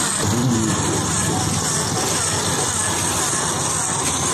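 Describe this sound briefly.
Small electric motor of a homemade toy tractor running steadily, with a high, insect-like whine as it drives the tractor and trailer along.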